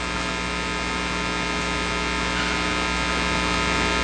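Steady electrical mains hum with many overtones.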